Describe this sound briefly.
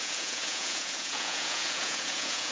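Small waterfall pouring steadily into a shallow rocky pool, a constant rushing and splashing of falling water.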